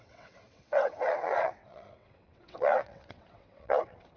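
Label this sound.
dog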